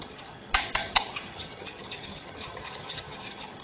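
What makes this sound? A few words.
spoon stirring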